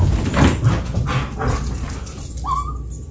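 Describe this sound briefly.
Dogs roughhousing on carpet: scuffling and scrambling paws.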